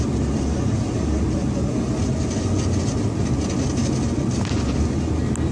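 Semi truck ploughing through deep floodwater: a steady low rumble with the rush of water spray. A few sharp ticks come near the end.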